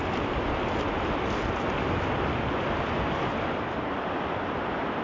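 Steady, loud wind rumbling on the microphone, mixed with the wash of sea waves on a shingle beach.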